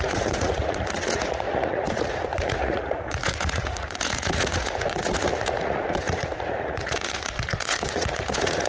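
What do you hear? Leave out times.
Fireworks going off nearby.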